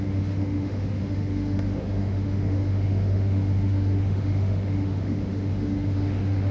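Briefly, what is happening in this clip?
ÖBB class 1144 electric locomotive standing with its equipment running, a steady low hum with a fainter higher tone above it.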